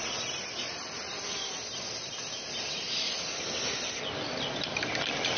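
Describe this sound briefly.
Rust-Oleum clear-coat aerosol spray can spraying in two long hissing bursts.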